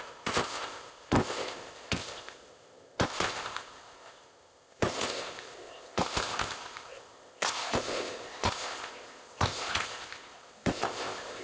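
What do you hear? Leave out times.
Aerial fireworks shells bursting in quick succession.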